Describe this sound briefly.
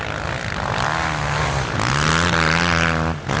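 Quad bike engines revving hard, their pitch rising and falling as the quads climb through soft sand, with a few brief drops in the sound.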